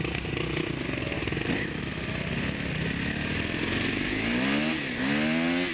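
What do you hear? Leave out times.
Dirt bike engine, heard from the rider's own bike, running through the gears. Its pitch climbs and drops again and again as the throttle opens and closes.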